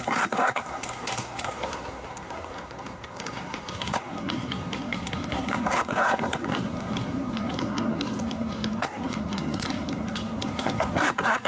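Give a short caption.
Tokyo Marui VSR-10 Pro Sniper spring-powered bolt-action airsoft rifle: a few single sharp shots and three short rattling bursts of clicks as the bolt is worked.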